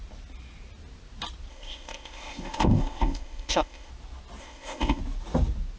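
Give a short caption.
Broom handle and plastic wall-mounted broom holder knocking against the wall as the handle is fitted into the holder. A light click comes first.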